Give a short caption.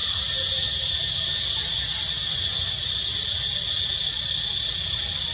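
Steady, high-pitched chorus of insects, unbroken, over a low rumble.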